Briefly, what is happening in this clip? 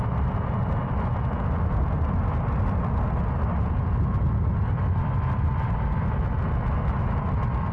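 Motorbike engine running steadily under way, recorded raw without wind noise.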